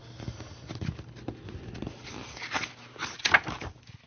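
Paper pages of a picture book being handled and turned, rustling and sliding, loudest about two and a half to three and a half seconds in and then stopping.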